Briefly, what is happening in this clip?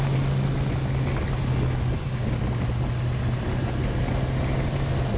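BMW motorcycle engine running under way, its pitch climbing and dropping with the throttle.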